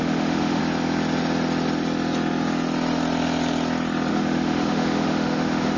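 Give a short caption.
Piaggio Fly 125 scooter's single-cylinder four-stroke engine idling fast on choke.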